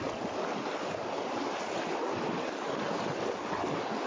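Swift river current rushing loudly and steadily, strong enough to push at people wading through it.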